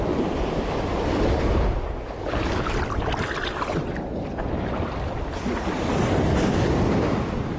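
Small ocean waves breaking and washing in around the feet in the shallow surf, swelling louder twice, with wind buffeting the microphone.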